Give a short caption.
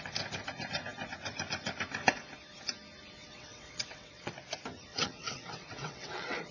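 Irregular clicks, knocks and rattles of the tray-top camper's compartment doors and latches being worked, played at double speed.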